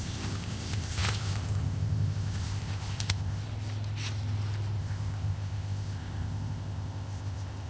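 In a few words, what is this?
engine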